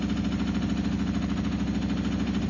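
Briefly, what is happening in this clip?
Automatic CNC leather punching machine running, its punch needles striking through leather in a fast continuous rattle.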